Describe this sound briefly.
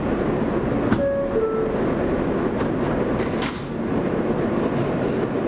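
Inside a Kawasaki R143 subway car.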